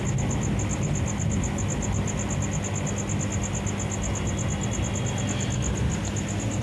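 Hot air rework station blowing on a laptop motherboard during component soldering: a steady rushing air noise with a low hum. A rapid, even, high-pitched pulsing chirp, about seven pulses a second, sounds over it.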